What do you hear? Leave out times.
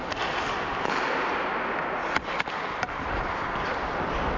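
Ice hockey skate blades scraping and carving the ice during play.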